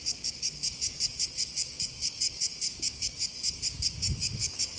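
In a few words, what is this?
cicada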